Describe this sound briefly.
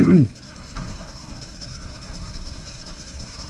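Electric drive motor of a loading-dock sectional door running steadily, with a hum and high whine, as the door is driven down on its tracks on a hold-to-run down button.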